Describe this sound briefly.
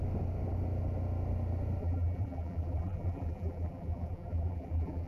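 The engine of a handlebar-steered touring vehicle runs steadily at road speed on a gravel road.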